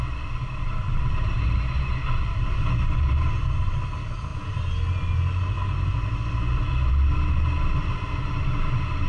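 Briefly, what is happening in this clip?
A 4x4 driving slowly over a rough sandy dirt trail, heard from the hood: a continuous low engine and tyre rumble that swells and eases with the bumps, with a few knocks from the bouncing vehicle.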